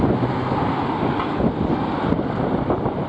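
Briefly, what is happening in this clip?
Road traffic passing on a wide road close by, with wind gusting on the microphone.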